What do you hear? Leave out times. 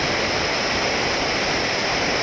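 Steady rushing noise of fast-flowing river water, with a few faint short chirps over it.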